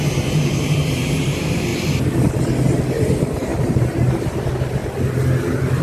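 Turboprop airliner engine running steadily on the apron: a constant low hum under a broad rushing noise, with a high hiss that drops out about one and a half seconds in.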